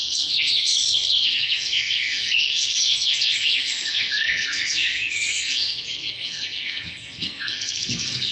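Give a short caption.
Many small birds chirping rapidly in a dense, continuous chorus of high cheeps, with a few stretches of low rustling noise underneath.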